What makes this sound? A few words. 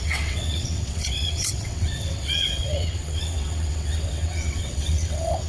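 forest ambience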